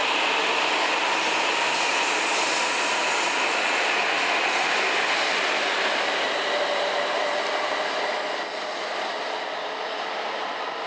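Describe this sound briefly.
A coupled E5/E6 Hayabusa–Komachi shinkansen pulling out along the platform, its E6 Komachi cars running past with a steady rushing rumble of wheels and traction motors.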